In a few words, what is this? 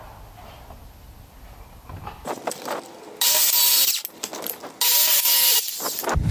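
circular saw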